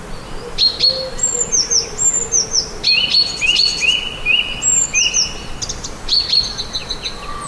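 Birds chirping and calling: quick high chirps repeating throughout, with a run of lower whistled notes in the middle.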